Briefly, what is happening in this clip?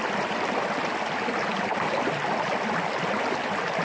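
A small stream of water running and gurgling over rocks in a steady flow.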